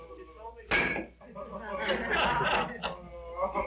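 A single sharp slapstick smack about a second in, with wordless vocal sounds from the men before and after it.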